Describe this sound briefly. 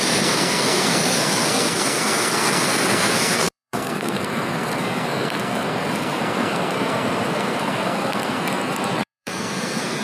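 Surf breaking on a beach break, with wind noise on the microphone.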